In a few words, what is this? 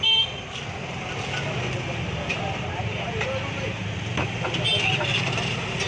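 vehicle horn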